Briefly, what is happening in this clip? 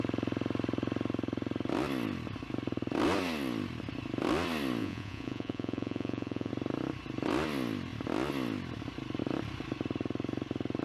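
Motocross bike engine running and being revved up and back down several times, its pitch climbing and falling with each rev.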